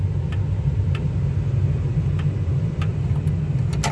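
Grandfather clock's Jauch movement ticking as the pendulum swings: sharp ticks roughly every half second to second, uneven, with a louder click about four seconds in, over a steady low hum.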